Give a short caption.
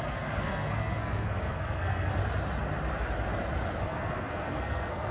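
Steady traffic noise of a busy multi-lane freeway: semi-trucks and cars passing, with tyre noise and a low engine rumble.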